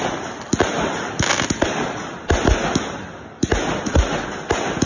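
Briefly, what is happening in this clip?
Aerial fireworks firing in rapid succession.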